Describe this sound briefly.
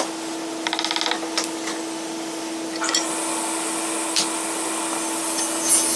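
Hardwood furniture parts being fitted together by hand: scattered sharp wooden knocks and clicks as a panel, rail and stile are set into their grooves.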